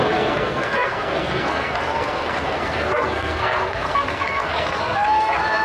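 Parade spectators chattering along the street, with a couple of short sharp sounds midway that fit dog barks. A steady held tone starts near the end.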